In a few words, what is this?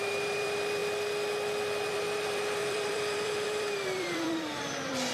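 vacuum motor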